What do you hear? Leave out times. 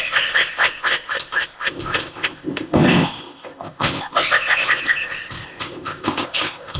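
A person laughing in two runs of quick repeated bursts.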